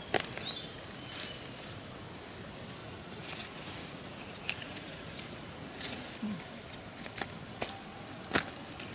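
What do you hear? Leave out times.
Steady high-pitched insect drone that steps up and down in pitch a few times.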